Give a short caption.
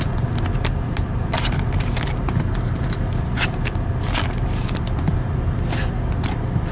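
Trading cards being handled and flipped through.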